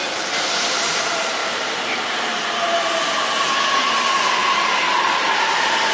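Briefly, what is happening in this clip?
Train running past.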